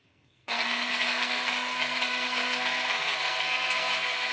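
Electric mixer-grinder (mixie) running at full speed, grinding coconut and raw mango pieces with chillies into a chutney paste in its lidded jar. It starts suddenly about a second in, runs loud and steady, and cuts off sharply near the end.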